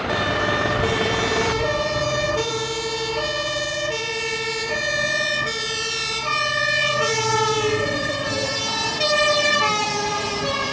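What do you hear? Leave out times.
Two-tone sirens (Martinhorn) of German fire engines on emergency runs, heard in several clips in a row with the trucks' engines under them.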